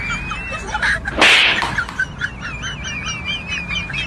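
Birds chirping and warbling steadily in the background, with one loud, sudden noisy hit like a whip crack or slap about one and a half seconds in, fading over about half a second.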